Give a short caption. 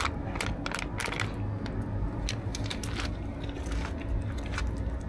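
Tabby cat chewing wet cat food.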